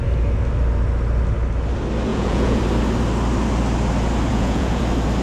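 Steady low motor drone with a rushing noise that grows louder about one and a half seconds in.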